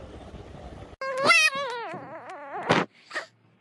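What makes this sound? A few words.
baby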